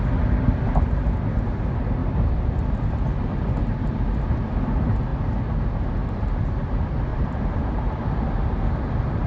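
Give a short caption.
Steady freeway traffic noise: a low, even rumble of tyres and engines from the passing cars.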